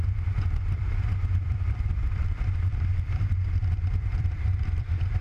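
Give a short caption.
A cruiser motorcycle's engine running at a steady cruising speed.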